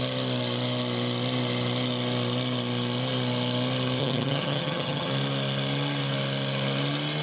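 Portable fire pump's engine running at high revs with a steady drone, pumping water out through the hoses to the nozzles.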